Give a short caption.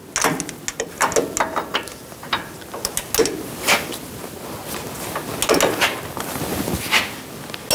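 Torque wrench tightening the brake caliper bracket bolts to 130 ft-lb: scattered metallic ratchet clicks and taps.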